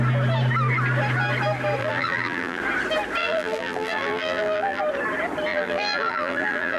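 A flock of waterfowl calling, many short overlapping calls at once, as a low droning tone fades away over the first two or three seconds.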